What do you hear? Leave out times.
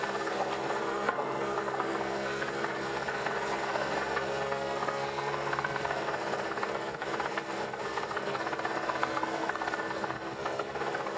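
Harbor Freight 800-watt portable generator's 63cc two-stroke engine running steadily after a cold start.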